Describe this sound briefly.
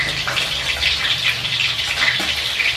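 Hot oil sizzling steadily around a whole fish and garlic cloves frying in a wok, with frequent small crackles and pops.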